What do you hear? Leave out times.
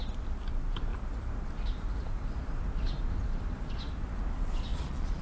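Cat eating dry kibble from a plastic bowl.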